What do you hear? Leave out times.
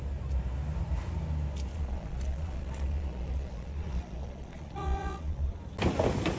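Car driving on a snowy road with snow chains on its tyres.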